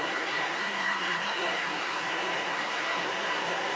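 Subway train standing at an underground platform, giving a steady whirring hum with several faint, steady whines over it.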